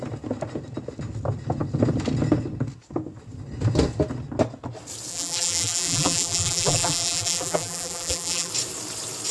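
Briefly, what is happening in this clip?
Green plums tumbling out of a plastic colander into a plastic basin with a run of irregular knocks and rustles.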